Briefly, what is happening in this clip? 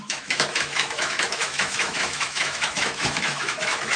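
Water running from a bathtub faucet and splashing as a German Shepherd bites at the falling stream, in quick irregular splashes.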